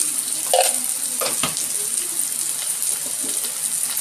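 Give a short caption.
Chopped onion and tomato with green chilli and curry leaves sizzling steadily in oil in a non-stick frying pan, the masala fried down.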